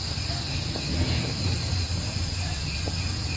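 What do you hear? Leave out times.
Crickets chirping: a faint, steady, even rhythm of high pulses, over a low rumble.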